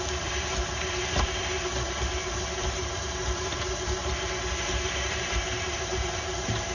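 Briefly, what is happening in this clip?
KitchenAid Classic Plus stand mixer's motor running steadily, its flat beater turning through cake batter in the steel bowl.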